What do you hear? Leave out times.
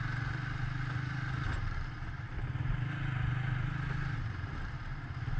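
Motorcycle engine running steadily as the bike rides along, its note dipping briefly a few times as the throttle eases off.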